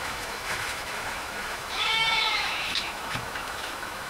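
One faint, bleat-like animal call about two seconds in, its pitch rising and then falling, over quiet room tone, with a few soft clicks of handling.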